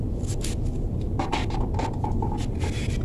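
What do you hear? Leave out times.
A few short, faint scrapes and rubs from handling acrylic paint cups, over a low steady room hum.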